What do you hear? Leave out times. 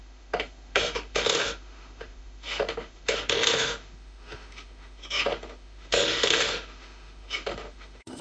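A stainless steel bowl scraping and clattering on a wooden floor under a cat's paw, in about a dozen short, uneven bursts.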